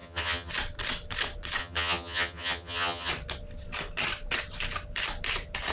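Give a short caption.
A deck of tarot cards being shuffled by hand.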